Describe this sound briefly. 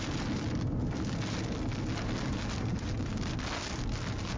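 Rain beating on a moving car's roof and windshield in a steady hiss, over the low drone of the car running on a wet road.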